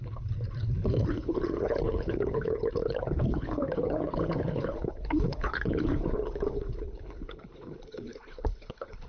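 Underwater sound picked up by an action camera in its waterproof housing: muffled, irregular rushing and gurgling of water moving past the camera, with a few sharper knocks near the end.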